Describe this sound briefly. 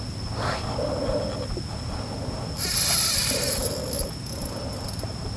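Unidentified animal calls.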